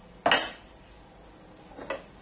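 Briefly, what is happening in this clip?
Freshly buffed Yamaha RX100 engine side covers being handled and set down on a wooden table: several metallic knocks and clinks.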